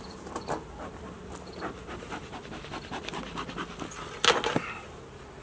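Honeybees buzzing around the hives, a steady low hum, with scattered clicks and rustles and a louder short rush of air just before four and a half seconds in.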